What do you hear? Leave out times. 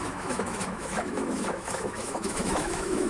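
A flock of domestic pigeons cooing over and over while they bathe, with the splashing of water and flapping of wings in the tray, in several sharp flurries.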